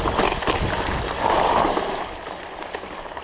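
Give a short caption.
Wind buffeting the microphone of a mountain bike's on-board camera while riding fast down a dirt trail, with tyres rumbling and the bike rattling over the rough ground.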